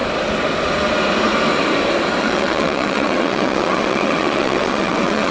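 Jerusalem Light Rail tram (Alstom Citadis) running past at close range on its street track, a steady rumble that grows louder over the first second or so and then holds.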